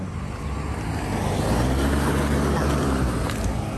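A car passing by on the street, its engine and tyre noise swelling to a peak about two seconds in and then fading away.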